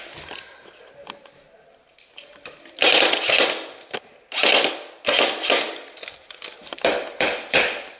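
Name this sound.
airsoft gun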